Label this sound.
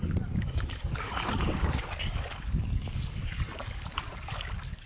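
paddle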